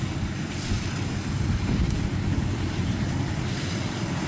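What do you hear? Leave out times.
Kubota rice combine harvester's diesel engine running steadily as it cuts through the paddy, with wind buffeting the microphone.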